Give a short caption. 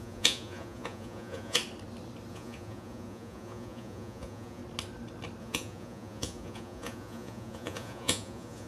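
Irregular sharp plastic clicks and taps as a small clip-style MP3 player and its earphone cable plug are handled and fitted together on a desk, about a dozen in all.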